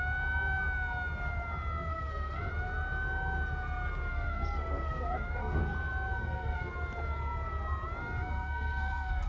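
Warning siren wailing, the kind sounded ahead of a demolition blast: one pitched tone that jumps up and then slowly sinks, repeating about every three seconds, and stops shortly before the end.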